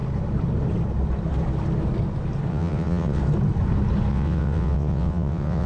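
Trolling boat's engine running steadily, a constant low hum, with wind noise on the microphone and water against the hull.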